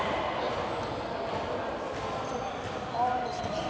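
Steady background din of a busy basketball gym: balls bouncing on the court and people talking, with a nearby voice starting up near the end.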